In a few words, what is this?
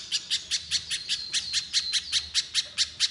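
spiderhunter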